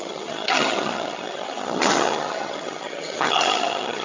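Three sharp slapping strikes landing in a kickboxing bout, about a second and a half apart, the last the loudest, each echoing in a large hall, over shouting voices.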